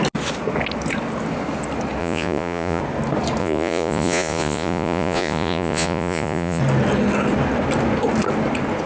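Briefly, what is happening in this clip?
Close-up mouth sounds of eating beef shank (bulalo): wet biting, sucking and chewing of meat and marrow off the bone, with many sharp smacks and clicks.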